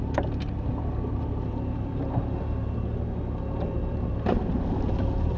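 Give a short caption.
Bass boat outboard motor idling: a steady low hum.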